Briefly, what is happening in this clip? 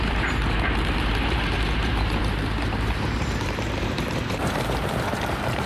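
Steady roadside traffic noise with a continuous low rumble as cars pass on the road.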